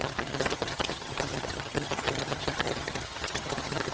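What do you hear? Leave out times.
Heavy rain pouring steadily, a dense, even patter of drops.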